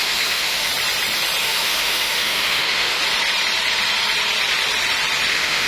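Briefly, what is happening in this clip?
Homemade band sawmill running steadily, its blade cutting lengthwise through a teak log.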